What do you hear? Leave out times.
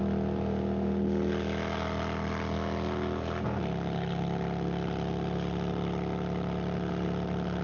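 2017 Harley-Davidson Road Glide Special's Milwaukee-Eight V-twin running at highway speed, mixed with wind rush.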